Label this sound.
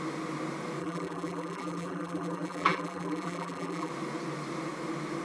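cookware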